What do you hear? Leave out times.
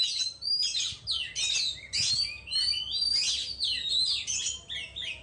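Oriental magpie-robin (kacer) singing loudly in a long, fast, varied run of whistles, trills and harsh notes.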